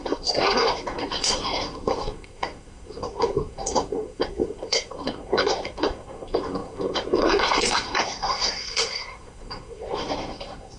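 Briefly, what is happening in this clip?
Clear plastic parts of a Hasbro Beyblade Burst Battle Tower stadium being handled and snapped together: scattered light clicks and rattles.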